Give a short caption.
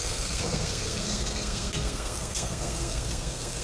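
Sliced onion frying in hot oil in a steel pot.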